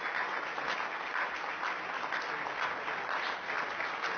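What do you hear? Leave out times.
A large audience applauding steadily, with many individual claps standing out.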